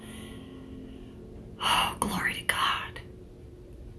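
A woman whispering quietly under her breath: a faint breathy sound early on, then a short run of whispered words about two seconds in.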